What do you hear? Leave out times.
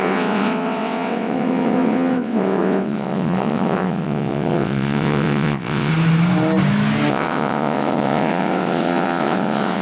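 Small racing hatchback engines being worked hard around a circuit, revving up and falling back again and again as the cars accelerate, brake and change gear.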